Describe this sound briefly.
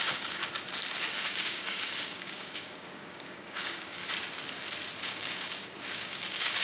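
Cardboard takeout box handled and opened on a table, with a series of sharp taps and knocks.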